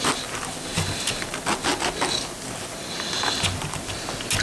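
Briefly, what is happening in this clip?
Mesh nut-milk bag being handled, twisted shut and lifted out of a jug of almond milk: soft irregular rustling and crinkling.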